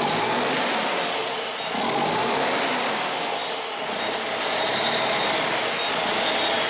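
Freshly overhauled Cummins ISX 15-litre diesel truck engine running, heard from its vertical exhaust stack: a loud, steady drone that dips slightly twice.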